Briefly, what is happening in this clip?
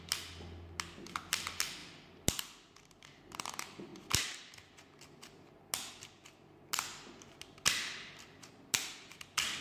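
Plywood parts of a UGEARS Wolf-01 wooden rubber-band pistol model clicking and clacking as its mechanism is worked by hand. The sharp wooden clicks come at an uneven pace, some in quick clusters.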